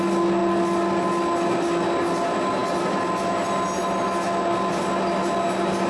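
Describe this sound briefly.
YC1650-5C flexographic printing press running with its paper web feeding through: a steady machine hum and whine made of several constant tones that does not change.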